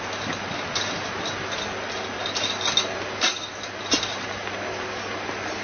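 Galvanized steel sheep hurdle panels clinking as they are handled and coupled together: a series of sharp, light metallic clinks over a steady hiss.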